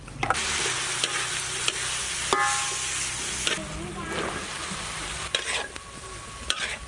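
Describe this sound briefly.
Stir-frying in a hot wok.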